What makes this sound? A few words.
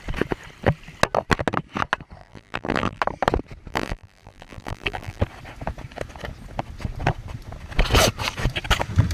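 water splash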